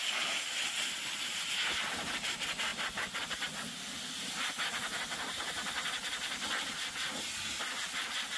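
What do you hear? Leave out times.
Compressed air hissing loudly and steadily.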